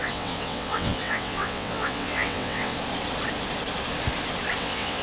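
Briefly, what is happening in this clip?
Riverside ambience: many short animal calls scattered throughout over a steady outdoor hiss.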